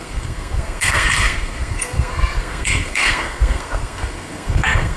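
Ceramic bowl and dishes knocking and clinking as they are set down on a plate and table: about half a dozen sharp knocks, the loudest about three seconds in.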